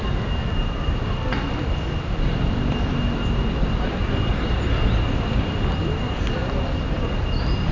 Soundscapes > Nature
Cardiff - Otter Statue, Bute Park
fieldrecording, urban